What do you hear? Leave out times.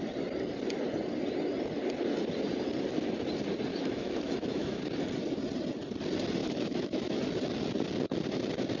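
A steady rushing noise on the eagle nest camera's outdoor microphone, loud and even throughout.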